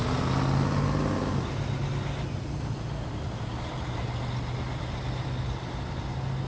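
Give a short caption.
Cars and a truck passing at low speed with their engines running, over a steady low engine hum.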